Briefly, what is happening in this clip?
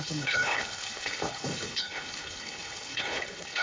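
Chopped ginger sizzling in hot oil in a large aluminium pot, stirred with a perforated metal ladle. Several times the ladle knocks against the pot, each knock ringing briefly.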